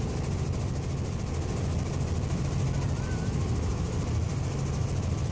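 Light helicopter in flight, heard from inside the cabin: a steady, loud drone of engine and rotor, heaviest in the low end.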